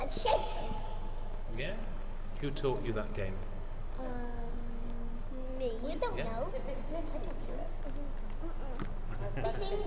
Playground talking games with 1/2H
UK, 8 March 2011, ~11:00